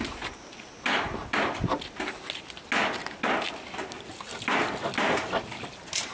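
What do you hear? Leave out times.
Water splashing and being poured in irregular bursts, with short splashes coming and going throughout.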